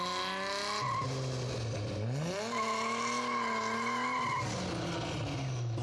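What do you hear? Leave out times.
Rally car drifting.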